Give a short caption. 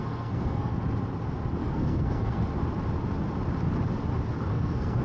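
Motorcycle riding along steadily, its engine running evenly under a continuous rush of riding noise, with no sudden changes.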